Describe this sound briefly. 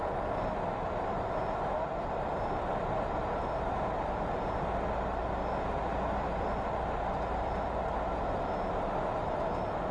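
Ultralight aircraft's piston engine and propeller running steadily, heard from inside the cockpit along with wind noise, on the final approach to landing.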